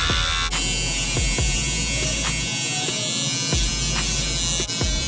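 Electric hair trimmer buzzing steadily as it is slid up and down along the hairline behind the ear, with light ticks now and then.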